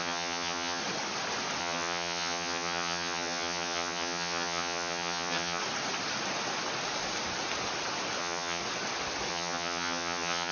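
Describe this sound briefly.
Mountain river running steadily, a continuous even rush of water.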